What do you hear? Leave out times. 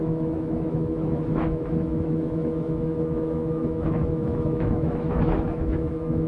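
Outboard motor running at a steady speed, pushing an aluminium boat along at a cruise, with an even hum that does not change pitch.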